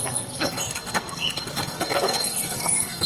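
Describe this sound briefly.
Hard plastic air-cooler housing panel handled and turned over on concrete: scattered clicks and knocks.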